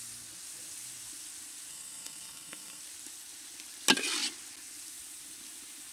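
Thick spice masala frying in oil in a black iron kadai, sizzling steadily as a long metal spatula stirs and lifts it; a short, loud scrape of the spatula against the pan about four seconds in. The oil has separated from the masala, the sign that it is fully fried.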